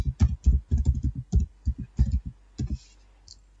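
Computer keyboard typing: a quick, uneven run of about fifteen keystrokes as a password is entered, stopping about three seconds in.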